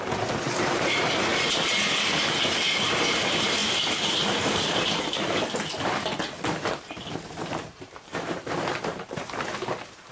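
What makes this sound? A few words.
charcoal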